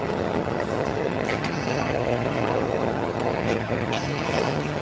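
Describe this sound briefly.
Electric hand blender running in a saucepan of cooked carrot soup, puréeing it into a cream soup: a steady motor whir with a slightly wavering pitch and a few sharp clicks.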